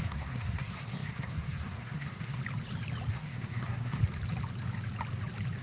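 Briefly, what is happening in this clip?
Small stream flowing steadily, a continuous babble of running water with a low, full undertone.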